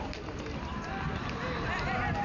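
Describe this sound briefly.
Several spectators shouting at once, urging on the racehorses.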